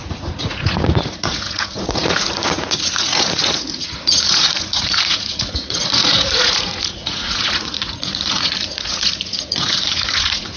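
A hand squishing and turning raw chicken pieces through a thick, coarse masala paste in a stainless steel bowl: irregular wet rustles, with a few sharp clicks against the bowl.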